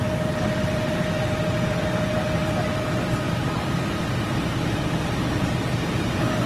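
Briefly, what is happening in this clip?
Helicopter cabin noise in flight.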